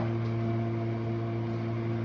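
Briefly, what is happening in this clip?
Jenn-Air dishwasher running its rinse-only cycle.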